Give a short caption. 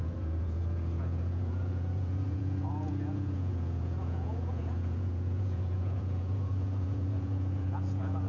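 Cummins diesel engine of a Volvo Olympian double-decker bus running under way, heard from inside on the upper deck.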